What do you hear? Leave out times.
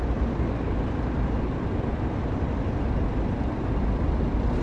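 Peugeot 308 1.6 BlueHDi 100's four-cylinder turbodiesel, heard from behind at the exhaust, running with several revs.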